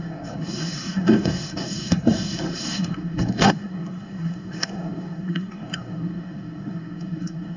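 Sticker being handled and its paper backing peeled off, a rustling crinkle, with a sharp click about three and a half seconds in and a few light taps as it is pressed onto a metal toolbox drawer. A low steady hum runs underneath.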